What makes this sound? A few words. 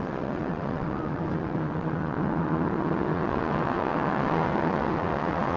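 traffic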